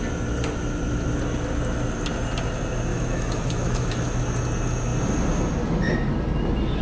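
Automated lamb-carcass cutting machinery running: a steady mechanical hum with a high whine and scattered clicks. The whine stops a little before the end.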